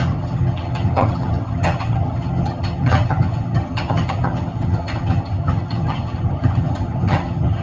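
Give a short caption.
Miele WS 5405 front-loading washing machine tumbling its drum in the wash cycle: a steady motor hum with a run of knocks and clunks from the load turning inside the drum.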